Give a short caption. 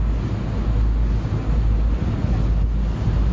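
Chao Phraya express boat's engine running with a steady low rumble under water and wind noise.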